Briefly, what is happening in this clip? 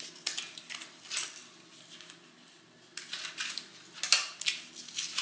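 Scattered small clicks, rattles and clinks of TiN-coated HSS drill bits and their plastic case being handled while a drill bit is changed.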